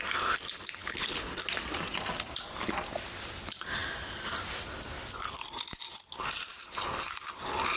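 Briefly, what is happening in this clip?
Harvest Snaps green pea and black bean snack crisps being bitten and chewed close to the microphone: a dense run of sharp, irregular crackling crunches.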